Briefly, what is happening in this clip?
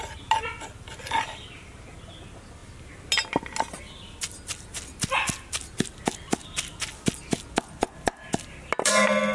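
Chickens clucking now and then, with sharp knocks.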